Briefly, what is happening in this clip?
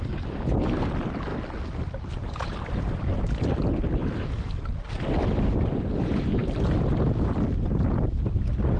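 Wind buffeting the microphone in gusts, over choppy water slapping around a plastic sit-on-top kayak.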